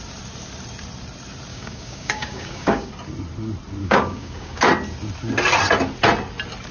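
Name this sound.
sizzling meat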